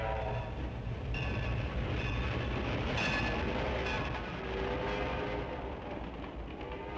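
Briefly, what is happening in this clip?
Steam train passing at speed, its whistle sounding in several separate blasts over the rush of the train.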